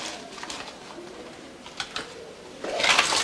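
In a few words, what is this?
handbag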